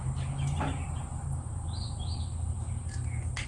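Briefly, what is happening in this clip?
A couple of sharp clicks from a hex driver and hard plastic RC axle parts being handled, over a steady low hum.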